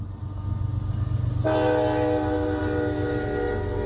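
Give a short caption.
BNSF diesel freight locomotives leading a coal train, sounding a multi-tone air horn.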